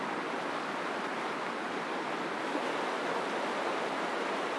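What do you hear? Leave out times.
Fast, glacier-fed mountain river rushing over rocks, a steady noise of white water.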